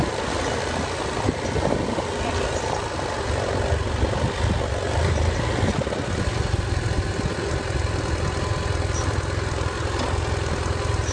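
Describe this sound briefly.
BMW F800GS parallel-twin engine running steadily under way, with a rush of wind and track noise over it.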